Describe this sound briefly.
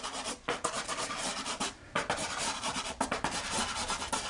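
Soft pastel stick rubbed sideways back and forth across pastel paper in quick scratchy strokes, building up a layer of colour, with a few sharper clicks as the stick meets the paper.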